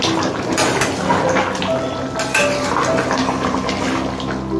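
Metal spatula stirring a thick, watery curry in a metal kadai, with wet sloshing and scraping and a few sharp knocks of the spatula against the pan.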